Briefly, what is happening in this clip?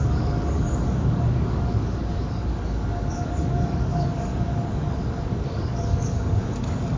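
Outdoor ambience: a steady low rumble with small birds chirping now and then.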